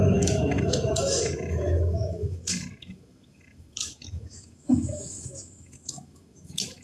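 Small sharp plastic clicks, about half a dozen spread unevenly, as SIM cards are pushed and seated into the card slots of a Q Mobile L12 feature phone with its back cover off.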